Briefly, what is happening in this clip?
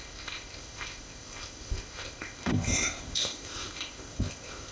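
Metal fork and knife clinking and scraping on ceramic plates, with close-up chewing of meat, coming in scattered bursts.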